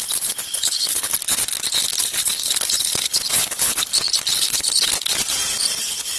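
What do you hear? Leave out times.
Sped-up workbench handling noise from reassembling a power supply case: a rapid, chittering run of small clicks, scrapes and squeaks, mostly high-pitched, over a faint steady high whine.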